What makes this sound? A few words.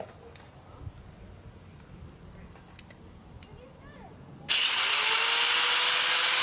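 angle grinder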